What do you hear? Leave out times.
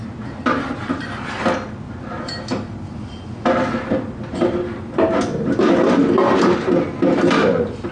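Hands handling a plastic lamp-fixture housing while threading an electrical cord through it.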